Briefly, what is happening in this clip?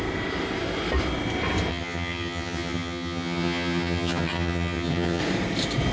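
Electric drop-down bed's lift motor running steadily as the bed is raised.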